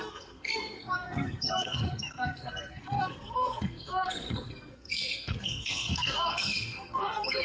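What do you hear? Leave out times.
Basketball bouncing and sneakers squeaking on a hardwood gym floor, with players and spectators calling out.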